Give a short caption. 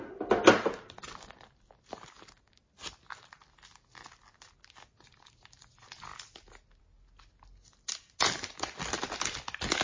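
Pink glossy slime squeezed and stretched by hand, making sharp clicks and crackles in spells with quiet gaps between.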